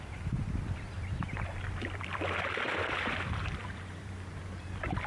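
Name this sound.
fish splashing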